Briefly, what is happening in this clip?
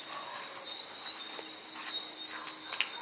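Crickets chirping steadily at night, a continuous high trill, with scattered scuffs and taps of footsteps and clambering on concrete.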